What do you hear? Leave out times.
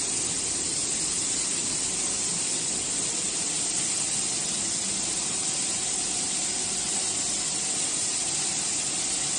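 Fortified-rice-kernel plant machinery, driven by electric motors, running steadily.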